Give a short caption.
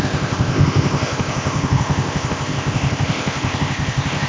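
Motorcycle engine running steadily while riding, with a rapid, even low pulse.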